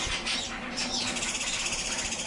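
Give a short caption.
Pekin robins (red-billed leiothrix) calling with many short high chirps.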